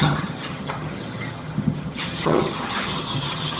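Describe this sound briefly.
Knife and meat-handling noises at a butcher's stall: scattered knocks and scrapes over a steady background hiss.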